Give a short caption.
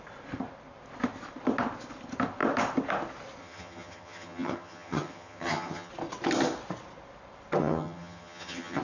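Plastic air filter housing being handled and pushed back into place: irregular clicks, knocks and rattles of hard plastic.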